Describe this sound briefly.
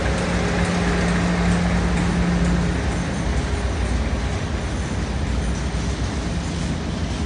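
Freight train of open box wagons rolling past behind a Class 56 diesel locomotive.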